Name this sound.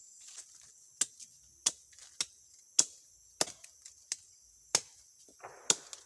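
machete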